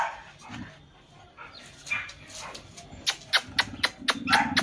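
Chow chow panting quickly, about four breaths a second, starting around three seconds in, with a low drawn-out whine under it near the end.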